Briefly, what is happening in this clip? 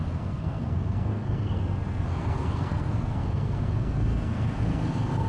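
Steady city road traffic: the continuous rumble and tyre noise of vehicles on a busy street.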